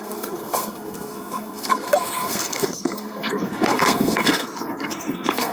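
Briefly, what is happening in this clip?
Scattered clicks, knocks and rustling of gloved hands working among a jeep's engine wiring harness and its plastic plug connectors.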